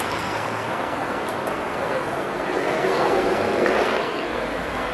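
Steady outdoor city background noise with a hum of distant traffic.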